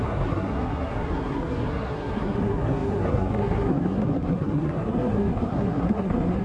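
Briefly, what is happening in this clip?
Single-cylinder 6.5 HP four-stroke Honda GX200 engine of a 200cc rental kart, heard from onboard at full race effort. Its pitch dips through the corners.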